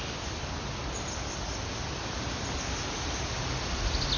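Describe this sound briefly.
Songbirds singing in summer woodland.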